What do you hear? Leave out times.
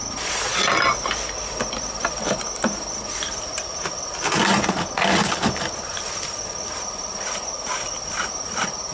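A steady, high-pitched insect trill with scattered knocks and clicks.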